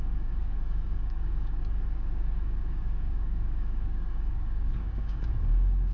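Car engine running, heard from inside the cabin as a steady low rumble, growing a little louder near the end.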